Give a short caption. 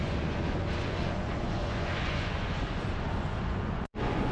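Wind rushing over the microphone of a moving vehicle, with a faint engine hum that drifts slowly in pitch under the noise.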